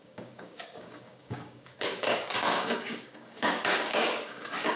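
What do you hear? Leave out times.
Cardboard packaging being opened and handled by hand.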